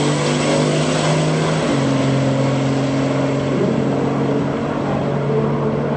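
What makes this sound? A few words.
truck engine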